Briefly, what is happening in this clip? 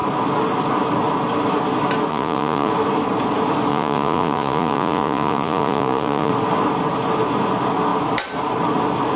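Blacksmith's hand hammer striking hot 52100 carbon steel on an anvil.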